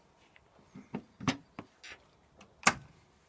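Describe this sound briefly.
Honda CR-V bonnet being shut: a few light knocks and clicks.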